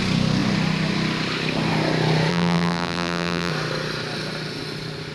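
A motor engine drones steadily, then fades away over the last couple of seconds as it passes.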